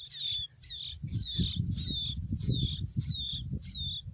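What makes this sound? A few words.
skylark chicks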